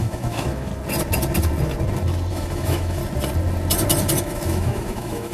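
Hand-turned salt and pepper grinders cranked over a frying pan: two short bursts of rapid gritty clicks, about a second in and again about four seconds in, with shallots and garlic sizzling quietly in butter underneath.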